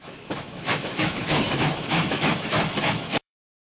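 Steam locomotive chuffing, with hissing puffs about three a second that cut off suddenly near the end.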